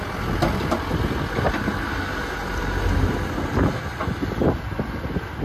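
Farm tractor's diesel engine running under load as it pulls a trailer heavily loaded with sacks over rough ground. A few short knocks are scattered through it.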